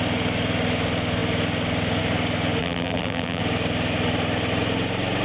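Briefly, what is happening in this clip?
Snapper Ninja mower's 6 hp Briggs & Stratton engine running steadily.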